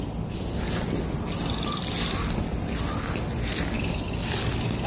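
Insects in a steady high-pitched chorus with a pulsing upper layer, and footsteps on grass and dirt.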